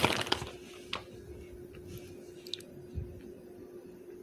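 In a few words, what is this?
plastic bag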